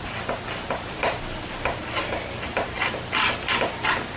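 Small screwdriver turning a stubborn screw in the plastic bottom cover of a Lenovo ThinkPad X250 laptop: a string of irregular small clicks, a few a second, with the loudest ones about three and a half seconds in.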